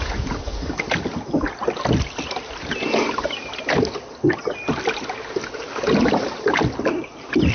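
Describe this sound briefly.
Rowboat under oars: repeated knocks of the oars in their oarlocks and splashes of the blades in the water, stroke after stroke at uneven spacing.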